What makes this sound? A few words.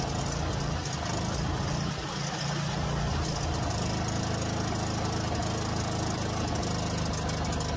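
lawn mower engine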